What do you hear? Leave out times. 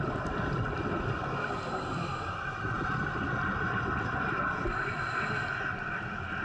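Scuba diving heard underwater.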